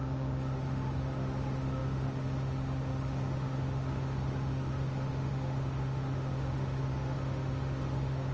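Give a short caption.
Cessna 172's piston engine and propeller droning steadily in cruising flight, heard inside the cabin: a strong, even low hum with fainter steady tones above it and no change in pitch or level.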